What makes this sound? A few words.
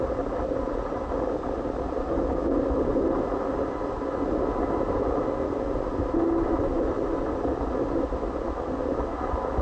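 room tone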